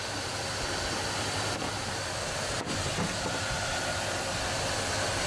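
Dodge Ram 1500 pickup's engine idling with the air conditioning running on maximum, heard close up under the open hood: a steady rush of engine and fan noise with a faint steady whine.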